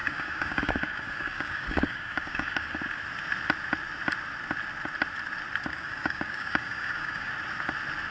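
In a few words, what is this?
kick scooter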